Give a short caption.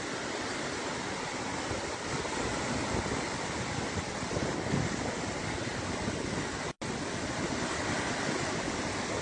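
Floodwater pouring over a full dam's spillway, a steady, dense rush of falling water.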